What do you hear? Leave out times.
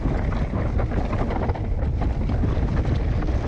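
Wind buffeting the microphone: a steady, loud rumble and rush with no clear tones.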